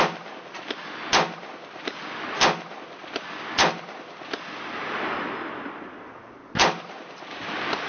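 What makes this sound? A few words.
rifle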